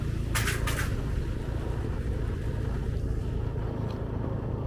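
A vehicle engine running steadily with a low hum while driving in slowly. Two short hissing bursts come about half a second in.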